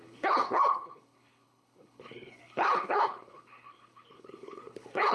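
Dog barking in pairs: three double barks, each pair about two and a half seconds after the last.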